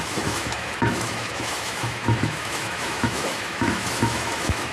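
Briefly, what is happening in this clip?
Chopped greens being scooped by plastic-gloved hands from a plastic colander into a steel pot: rustling and crackling of the wet greens and gloves, with irregular light taps and knocks of the colander and pot.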